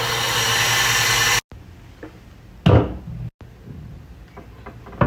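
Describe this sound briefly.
Plastic water bottle and gravity water-dispenser base being handled: a series of hollow plastic knocks and clunks.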